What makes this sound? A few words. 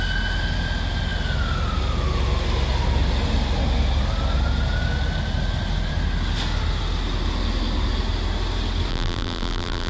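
siren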